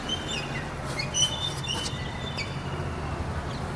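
Hungry puppies whining as they beg for food: a string of short, high-pitched squeaky whines in the first two and a half seconds.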